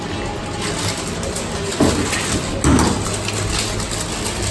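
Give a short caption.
Low, steady room background.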